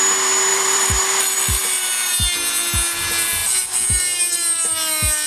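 Dremel rotary tool with a cut-off wheel, its motor whining at full speed, then dropping in pitch from about two and a half seconds in as the wheel is loaded cutting into the ECU's metal housing.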